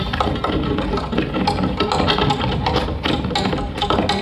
Old Town, Klausenburg, Rumänien - Cluj, Cilelele Clujuli, french performance group point of view
At the street during the Cluj City Festival Cilele 2014. The sound of the french performance group - scena urbana - point of view.
/276204512560657/?ref=22
international city scapes - field recordings and social ambiences
Cluj-Napoca, Romania, 25 May 2014, 18:10